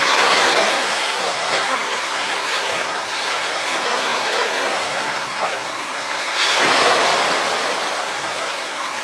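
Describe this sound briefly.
Pool water sloshing and splashing as a polar bear wrestles a floating blue plastic tank.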